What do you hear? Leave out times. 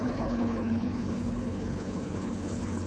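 Carburetted Suzuki Raider 150's single-cylinder four-stroke engine idling steadily.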